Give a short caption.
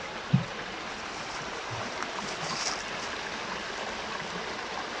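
Small rocky creek trickling over stones: a steady, faint wash of running water.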